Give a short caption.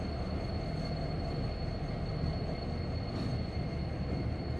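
Norfolk Southern diesel locomotives rolling slowly, their engines rumbling.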